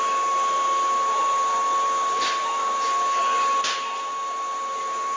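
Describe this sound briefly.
Steady mechanical whirring with a constant high-pitched whine, from the equipment of an electric train standing at a station platform.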